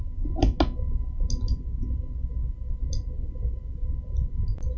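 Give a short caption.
Scattered light clicks and taps of a pen stylus on a tablet as numbers are handwritten, over a low steady hum.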